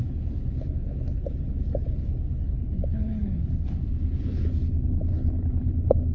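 Steady low rumble of a car on the move, engine and road noise heard from inside the cabin, with a few light ticks.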